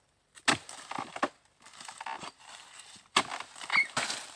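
Oil palm harvesting chisel (dodos) on a long pole jabbed into the fibrous stalks at the base of a low oil palm. There are two sharp chopping strikes, about a second in and again at about three and a half seconds. Each is followed by crackling and rustling of the stalk and palm fronds.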